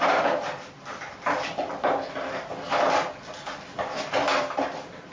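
Hand tin snips cutting through sheet metal along a marked line, a string of short sharp cuts about one every half second to a second, as a repair panel for a wheel arch is cut out.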